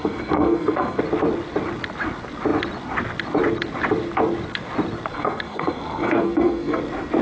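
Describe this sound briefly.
Irregular clicks and knocks from hands working a cold laminating machine while its pressure knobs are turned down onto the rollers.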